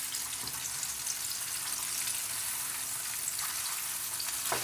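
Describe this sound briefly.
Fried chicken strips sizzling in a hot honey and sweet chili glaze in a skillet as they are turned with a fork, with a couple of clicks of the fork on the pan.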